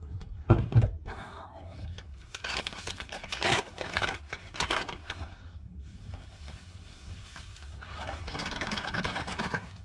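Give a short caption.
Drip filter coffee machine being set up by hand: a run of clicks, knocks and clatter from its lid, water tank and glass carafe.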